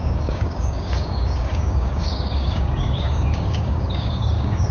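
Outdoor ambience: small birds chirping and warbling over a low steady rumble, with one sharp click about half a second in.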